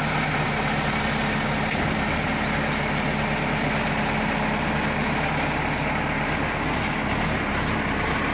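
JCB 3DX backhoe loader's diesel engine running steadily while the backhoe arm and bucket are worked, with one short sharp click about one and a half seconds in.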